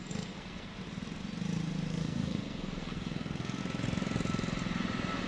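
Small motorcycle engine idling close by, a rapid low chugging. A deeper rumble swells from about one and a half seconds in as a diesel train nears the crossing.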